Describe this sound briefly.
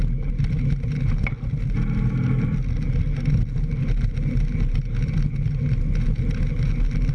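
Mountain bike riding fast over a dirt and leaf-covered trail: steady tyre and wind rumble on a camera mounted low on the front fork, with a few brief knocks from bumps in the trail.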